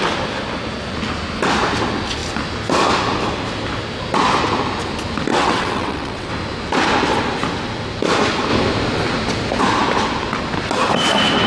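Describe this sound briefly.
Tennis ball hit back and forth with rackets in a rally on an indoor hard court.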